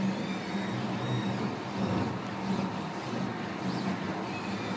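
Accucraft i250 FDM 3D printer running a print: a steady machine hum that swells and eases as the print head moves, with a few faint short whines that glide up and down.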